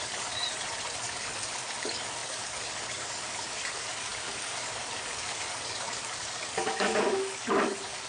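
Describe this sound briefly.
Water running steadily as it pours from the aquaponics system's PVC return pipe into the lava-rock grow bed.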